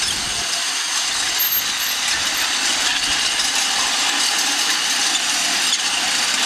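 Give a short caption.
Metal rollers of a long roller slide clattering steadily as a child rides down it on a mat.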